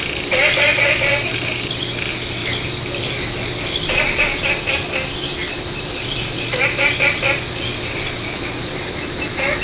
Frogs sound
Binaural recordings
Sony PCM D100+ Soundman OKM II